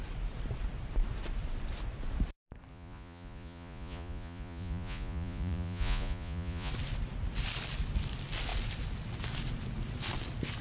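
A hiker's footsteps on a path, turning to irregular steps through dry leaf litter that grow louder in the second half. The sound cuts out completely twice, briefly, about two seconds in and near the end.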